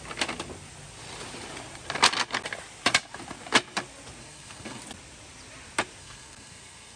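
Wooden slats of a roll-up camping table clacking and knocking as the slatted top is handled and laid onto its folding wooden frame: a series of sharp clicks, bunched together about two seconds in, the last one about two-thirds of the way through.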